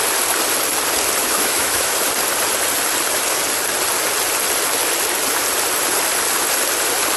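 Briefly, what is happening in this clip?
Flowing water of a stream, a steady even wash of sound that never changes.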